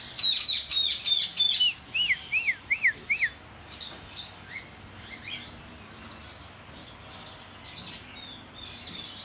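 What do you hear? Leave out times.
Many caged birds chirping and twittering together in an aviary.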